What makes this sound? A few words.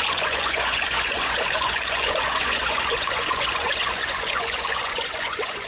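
stream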